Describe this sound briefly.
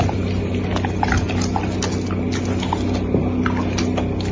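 Young dog chewing a treat: faint, irregular crunching clicks over a steady low hum.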